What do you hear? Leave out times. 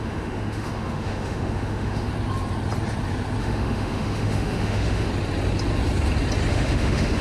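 Street traffic.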